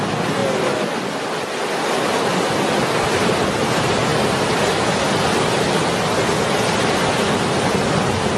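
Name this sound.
ocean surf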